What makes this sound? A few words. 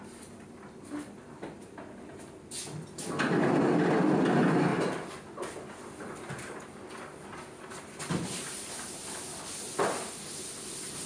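chalkboard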